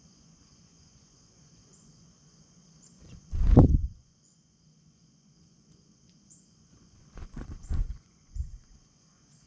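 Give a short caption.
Steady high trilling of a cricket chorus, with a faint low hum beneath.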